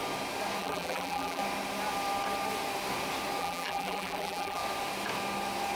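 Woodworking power feeder running steadily with a motor hum, with a short click about every one and a half seconds.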